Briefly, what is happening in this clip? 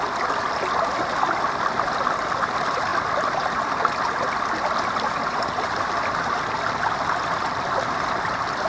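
Small creek spilling over a low rock step into a shallow pool: the steady, even rush of running water with fine splashing.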